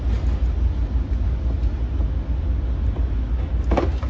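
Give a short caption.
A few small metallic clicks and rustles from wire ring terminals and cables being handled, over a steady low hum.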